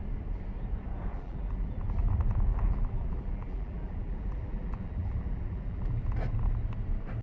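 A car driving on a winter road, heard from inside the cabin: a steady low rumble of engine and road noise, with a few light clicks and a short sharper sound about six seconds in. It cuts off suddenly near the end.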